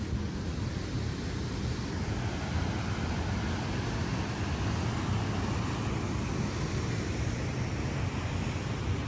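Steady rushing of a wide waterfall, an even wash of noise with a strong low rumble, cutting off abruptly just before the end.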